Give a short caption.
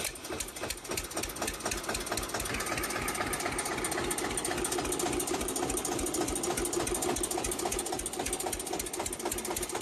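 Eicher 485 tractor's diesel engine running steadily with even, rapid firing pulses.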